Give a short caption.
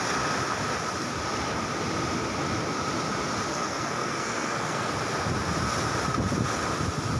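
Sea surf washing against a rock breakwater, with wind buffeting the microphone: a steady rushing noise.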